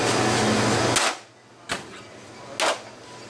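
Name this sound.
baking tins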